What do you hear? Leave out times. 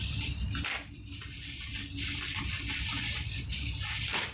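Bubble wrap crinkling and rustling as it is pulled apart by hand, with three sharper crackles, over a steady low hum.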